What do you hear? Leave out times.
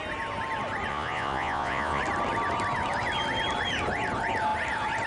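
Car alarm warbling.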